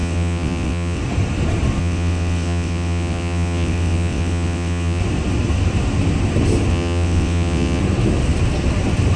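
Alishan Forest Railway narrow-gauge train heard from inside a passenger carriage: a steady low rumble of the running train on the track. It grows a little louder about halfway through, as the windows go dark in a tunnel.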